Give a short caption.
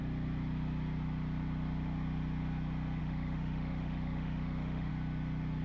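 A motor running steadily: an even, deep hum with a hiss above it.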